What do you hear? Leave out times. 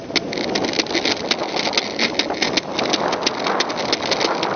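Huger Tech Racer electric skateboard accelerating at full throttle in normal mode.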